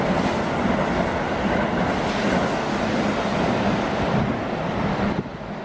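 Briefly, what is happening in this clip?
Keihan 3000 series electric trains passing through stations at speed without stopping: a loud rolling rumble with wheels clattering over the rails, and a steady tone that slowly falls during the first pass.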